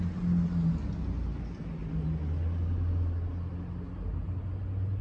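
Steady low engine-like rumble with a droning hum, which drops away abruptly at the very end.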